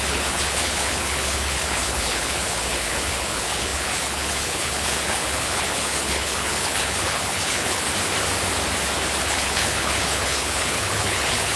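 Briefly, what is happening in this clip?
Heavy rain falling steadily on a paved courtyard and potted plants, with runoff pouring off the roof edge.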